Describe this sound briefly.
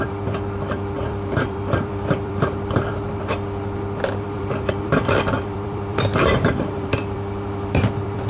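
Steel parts of a bearing puller clicking, clinking and knocking together as it is unscrewed and taken apart by hand.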